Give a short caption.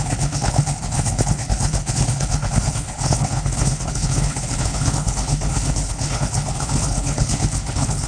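Ford GT40's V8 engine running at idle with a steady, even exhaust beat.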